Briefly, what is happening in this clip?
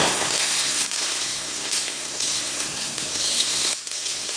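Asparagus spears frying in hot oil in a pan, a steady sizzle full of small crackles, with a few short scrapes as the pan contents are moved.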